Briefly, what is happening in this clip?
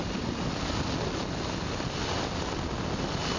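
Wind rushing steadily over the microphone of an open-cockpit ultralight trike on final approach, with the trike's engine running beneath the wind.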